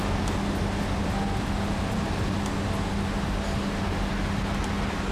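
A machine running steadily: a constant low hum under an even noise, with a few faint ticks.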